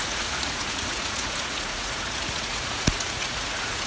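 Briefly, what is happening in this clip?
Heavy rain of large drops falling steadily as an even hiss.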